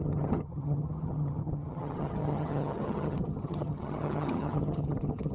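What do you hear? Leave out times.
Wind rushing over the microphone and tyre noise from an e-bike ridden fast along a path.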